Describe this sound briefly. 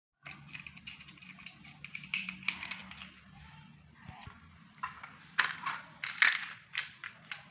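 Hard plastic toy building blocks clattering and knocking on a tile floor as kittens play among them.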